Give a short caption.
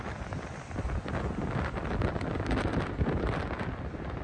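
Wind buffeting the microphone of a phone filming from a moving car, with road noise underneath.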